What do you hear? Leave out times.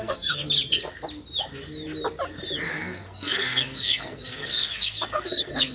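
Young Aseel chickens clucking, with a steady stream of many short, high, falling chirps throughout.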